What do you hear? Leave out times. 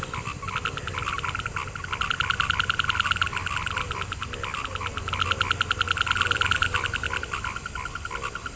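Frogs calling.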